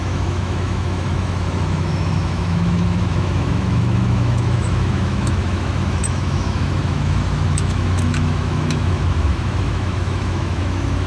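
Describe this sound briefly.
Steady low background hum with a few sharp, light metallic clicks as the oil filter housing's 12 mm bolts are handled and threaded in by hand on a Honda J-series engine.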